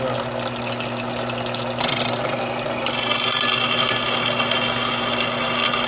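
Benchtop drill press running with a steady motor hum while the bit drills a pin hole through a knife tang of annealed rasp steel. About two and a half seconds in, the bit bites harder and a loud, high-pitched metal-cutting sound with sharp ticks joins the hum.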